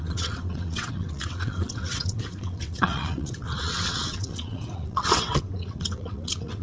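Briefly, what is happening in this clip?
Wet chewing and mouth sounds of a person eating dal and rice by hand, with irregular soft smacks and clicks and a few louder ones, plus the squish of the hand mixing rice on a steel plate, over a steady low hum.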